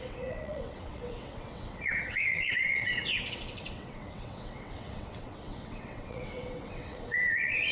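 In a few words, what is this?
songbird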